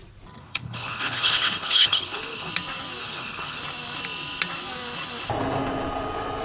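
Small bench drill press starting about half a second in and running with a steady buzzing whine as its bit drills holes in a brass bar, with a couple of sharp clicks; the sound changes near the end and stops just before it ends.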